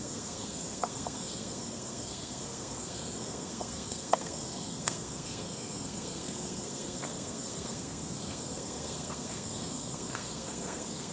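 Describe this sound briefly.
Steady high-pitched chirring of insects, with a softer pulsing chirp beneath it. A few sharp clicks are scattered through.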